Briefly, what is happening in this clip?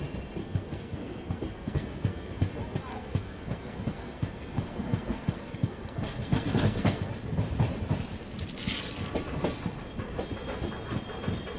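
Indian Railways passenger train running at speed, heard from aboard: a steady rumble and rush with the wheels clattering rapidly over the track.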